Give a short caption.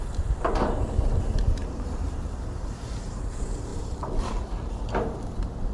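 A few short knocks and clicks over a steady low rumble, as steaks are handled and lifted off a grill.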